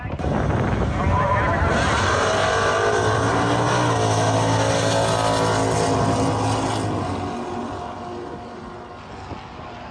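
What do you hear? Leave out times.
Drag racing cars accelerating hard down the strip, their engines climbing in pitch as they pull away and fade, in three separate passes cut one after another.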